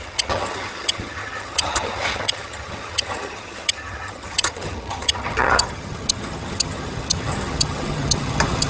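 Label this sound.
clock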